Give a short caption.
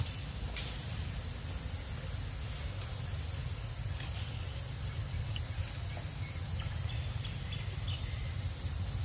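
Steady high-pitched drone of an insect chorus in the forest.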